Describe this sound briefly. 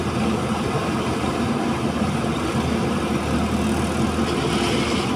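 Diesel engines of a JCB 3DX backhoe loader and a farm tractor running steadily.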